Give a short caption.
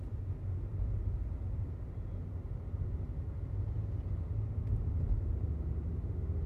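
Volkswagen Vento TSI heard from inside the cabin while driving at city speed: a steady low rumble of engine and road noise.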